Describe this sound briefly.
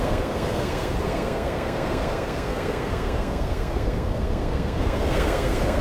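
Wind buffeting the microphone over choppy sea water washing against jetty rocks.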